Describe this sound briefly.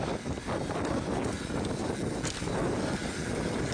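YT Capra enduro mountain bike riding a dirt trail: steady tyre and trail noise with a scatter of small clicks and rattles from the bike over bumps, and wind buffeting the camera microphone.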